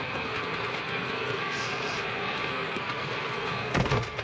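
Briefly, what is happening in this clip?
Road bicycle riding on pavement.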